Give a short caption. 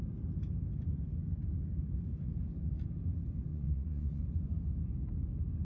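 Airbus A320-200 landing, heard from inside the cabin beside the wing: a steady, loud low rumble of the engines, airflow and airframe.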